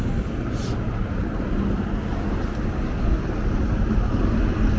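Steady city traffic rumble from road vehicles such as buses and cars, with wind buffeting the microphone. There is a brief hiss about a second in.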